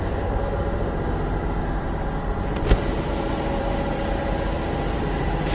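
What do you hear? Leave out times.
Vertical bagging machine running.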